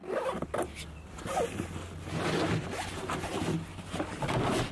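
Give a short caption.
Close handling noise of gear in a pickup bed.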